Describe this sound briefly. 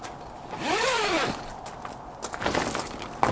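Footsteps on gravel and the clicks and knocks of camping gear being handled in a tent.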